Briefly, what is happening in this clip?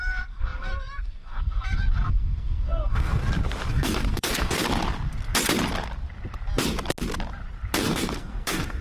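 Canada geese honking and clucking loudly and constantly as a flock works in over the decoys.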